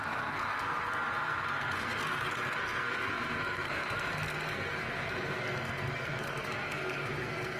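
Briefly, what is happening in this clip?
Model train running past.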